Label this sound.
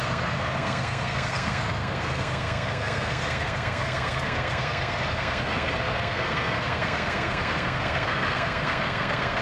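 freight train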